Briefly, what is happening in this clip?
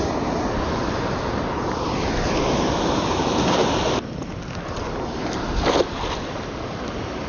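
Wind buffeting the microphone over the steady rush of a waterfall.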